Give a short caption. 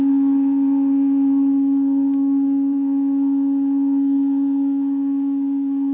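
Organ pipe blown by air from a large inflated balloon, sounding one steady held note with a few fainter overtones.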